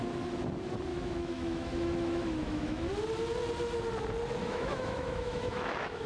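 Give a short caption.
Quadcopter's electric motors and propellers whining, heard from a camera on the aircraft itself.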